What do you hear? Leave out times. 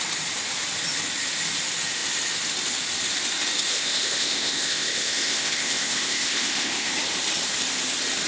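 Märklin model trains running on the layout.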